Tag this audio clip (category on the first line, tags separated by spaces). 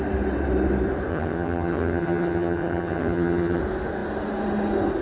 Sound effects > Vehicles
field-recording tram traffic